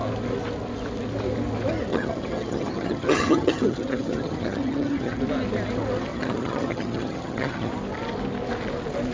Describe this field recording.
A bench close to the fountain, bells on the background, joggers on the gravel